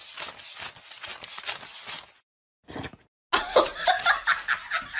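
Paper banknotes flicked through rapidly by hand as they are counted: a crisp, fast run of rustling snaps. After a short pause, a person laughs and talks near the end.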